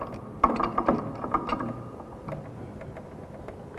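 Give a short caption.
Wrench clicking and scraping on a threaded pipe fitting as the joint is tightened onto the pump.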